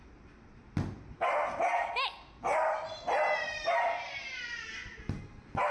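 Beagle barking repeatedly, starting about half a second in, with one long drawn-out bay in the middle that falls in pitch.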